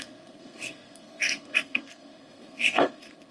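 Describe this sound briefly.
A pen point being pushed through a paper plate covered in clear packing tape: scattered small crinkles and clicks.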